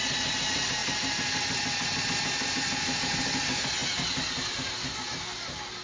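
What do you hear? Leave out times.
Electric drill driving a drum-type power drain snake, spinning the drum and cable as the cable is pushed into a kitchen sink drain line. The motor spins up with a rising whine, runs steadily.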